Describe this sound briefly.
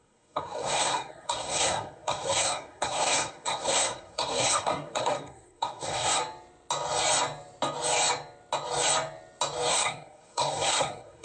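Flat file rasping across the steel axe bit of a Pulaski held in a vise, sharpening the edge.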